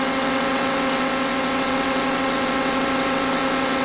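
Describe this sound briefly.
Steady electrical hum with hiss, made of several fixed tones that never change in pitch or level: interference in the vehicle-mounted camera's audio.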